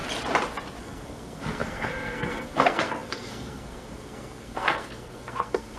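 Objects being handled: a few scattered clicks and knocks, with a brief squeaky scrape about one and a half seconds in and a sharper knock just after, like a drawer or container being opened and rummaged through.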